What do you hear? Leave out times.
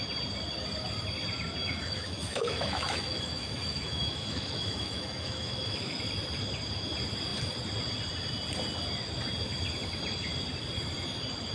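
Steady, high-pitched drone of insects at two pitches.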